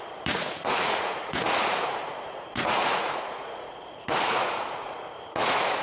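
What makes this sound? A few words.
firework cake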